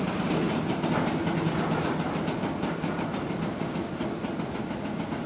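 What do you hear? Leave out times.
HO-scale model trains running on the track.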